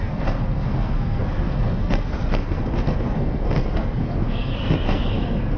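Wind and road noise on the camera microphone of a moving bicycle, with scattered clicks and rattles from the bike going over rough pavement. A brief high whine about four and a half seconds in.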